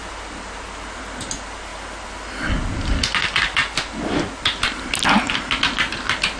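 Typing on a computer keyboard: a quick run of keystrokes beginning about two and a half seconds in, just after a soft low thump.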